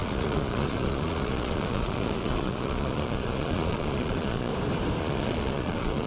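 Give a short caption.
Steady rush of a fast, muddy river churning over rapids as whitewater, loud and unbroken.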